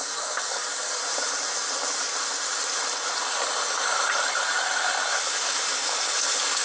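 Bathroom faucet running steadily into a sink, a continuous hiss of water, with toothbrushes and then hands rinsed under the stream.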